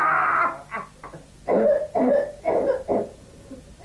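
A long voiced wail ends under a second in, then a string of about six short, separate coughs follows over the next two seconds: staged mock coughing.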